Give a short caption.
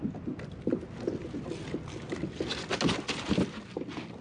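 Hands unhooking a fish in a landing net on a plastic kayak: scattered rustles, clicks and knocks.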